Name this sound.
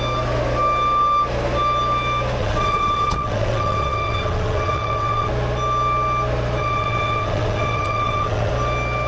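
backup alarm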